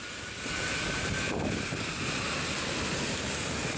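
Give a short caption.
Gusty wind buffeting the microphone in a heavy thunderstorm, over rain and cars passing on a wet street.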